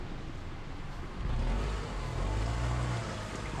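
Small kei car driving slowly up a narrow lane a few metres ahead, its engine running at low speed and pulling away. The engine sound swells about halfway through.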